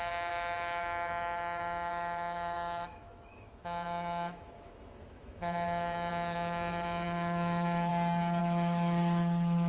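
Breakdown in a techno DJ mix: the kick drum drops out and a single sustained, buzzy horn-like tone holds, breaking off twice in the middle, then returning louder and dipping slightly in pitch before the beat comes back near the end.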